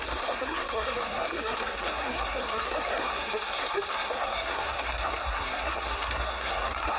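Mountain valley stream running steadily over rocks, an even rushing of water.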